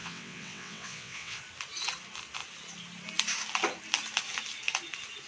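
Scissors snipping through tightly wound bubble-wrap packaging, with the plastic crinkling: a run of short crackles and snips that gets busiest about midway.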